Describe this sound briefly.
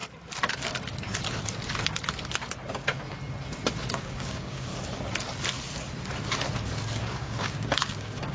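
Banana leaves and dried fibre ties rustling and crackling in irregular clicks as hands fold and bind a leaf-wrapped parcel, over a low steady hum.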